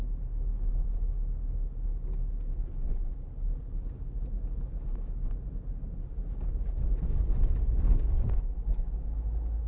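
Car's road and engine noise heard from inside the cabin: a steady low rumble that grows louder for a couple of seconds near the end as the tyres run over a railway level crossing.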